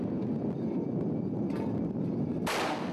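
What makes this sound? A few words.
naval gun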